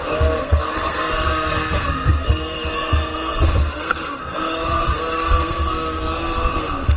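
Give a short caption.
Small 50cc dirt bike engines revving up and down again and again.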